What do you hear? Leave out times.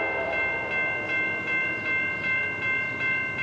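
Amtrak diesel passenger train's multi-chime air horn sounding a series of long blasts with one short one as the train approaches.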